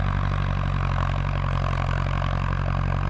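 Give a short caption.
Ford farm tractors' diesel engines working under load as they level soil, one pulling a disc harrow and one pushing earth with a front blade.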